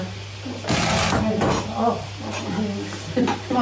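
Women talking in a kitchen, with one short, loud knock about a second in from kitchen things being handled at the counter.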